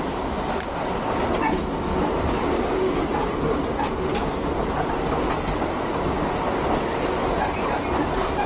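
Ride inside a New York City 7 subway train car running on elevated track: a steady rumble of the wheels on the rails, with occasional clicks.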